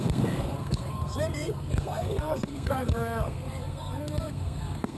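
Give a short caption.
Fireworks display heard at close range: aerial shells launching and bursting in a rapid, irregular series of sharp bangs.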